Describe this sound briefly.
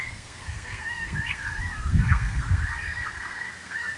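A flock of crimson rosellas calling, many short chirps overlapping without a break.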